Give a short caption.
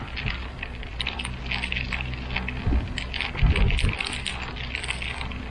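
Cable car gondola cabin in motion: a steady low hum with light rattling and ticking from the cabin, and a few knocks.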